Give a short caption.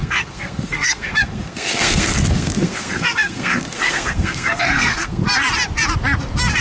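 A flock of barnacle geese calling as they fly in over decoys: a dense chorus of many short, high yapping calls overlapping each other.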